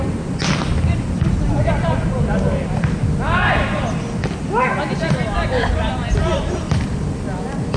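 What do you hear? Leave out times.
Players' voices calling and talking on a sand volleyball court, with sharp slaps of hands striking a volleyball several times.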